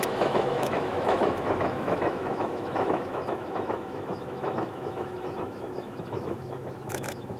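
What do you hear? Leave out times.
Two-car Ohmi Railway electric train passing.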